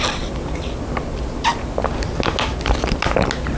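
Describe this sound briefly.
A small stick pouch of red ginseng extract is squeezed into the mouth and sucked from, giving scattered crinkles, clicks and short rustles. The mouth and swallowing sounds come in short bursts.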